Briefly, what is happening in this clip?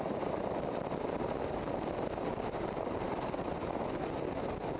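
Wind rushing over the microphone of a camera mounted on a moving Yamaha XT660Z Ténéré motorcycle, with the bike running underneath.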